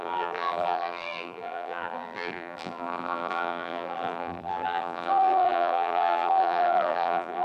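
Voices shouting and calling at a football match. The shouts grow louder and more drawn out about four and a half seconds in. There is one brief knock partway through.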